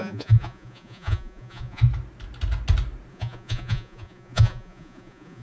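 Typing on a computer keyboard: irregular keystrokes with dull thumps, ending with one louder key press near four and a half seconds in.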